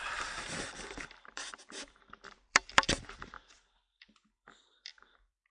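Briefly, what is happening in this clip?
Handling noise from a handheld camera.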